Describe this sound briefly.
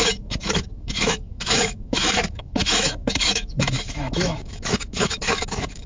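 Small shovel scraping and digging into dry sandy soil.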